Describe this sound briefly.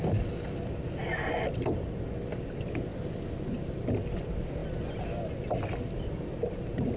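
Small fishing boat adrift at sea: a steady low rumble of water and wind against the hull.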